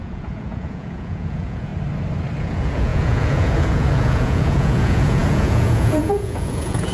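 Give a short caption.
Diesel locomotive running through the station, its engine rumble growing louder as it approaches and passes close.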